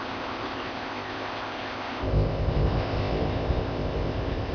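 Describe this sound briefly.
Mountain river rapids rushing steadily over rocks.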